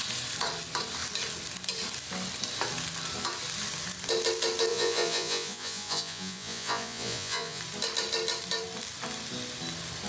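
Pork intestine stir-frying in a hot pan: a steady sizzle throughout, with a utensil scraping and knocking against the pan as the meat is stirred.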